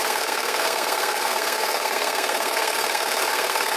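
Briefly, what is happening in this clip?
8 mm home-movie film projector running: a steady mechanical whir that does not change.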